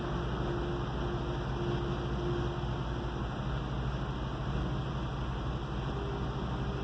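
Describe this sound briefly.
Car engine idling, a steady low hum heard inside the cabin of the stopped car.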